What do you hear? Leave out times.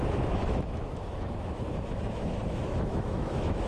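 2021 Ford Bronco driven hard on loose gravel: engine running with tyres spinning and spraying gravel, a loud steady rush of gravel and tyre noise.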